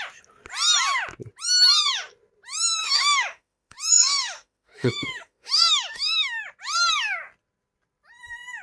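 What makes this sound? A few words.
kitten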